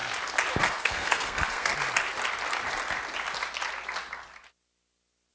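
Audience applauding in a lecture hall. The clapping cuts off abruptly a little under four and a half seconds in.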